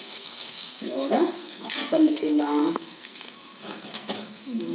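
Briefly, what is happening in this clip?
Metal spatula stirring and scraping prawn fry around a black kadai in irregular strokes, over a steady sizzle of frying. The prawns are being dry-fried uncovered, their water cooked off.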